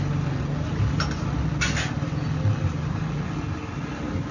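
Steady low mechanical rumble with two brief sharp clicks, about one and two seconds in.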